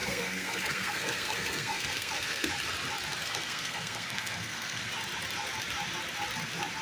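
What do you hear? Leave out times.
HO scale Bachmann model train running on plastic-roadbed sectional track.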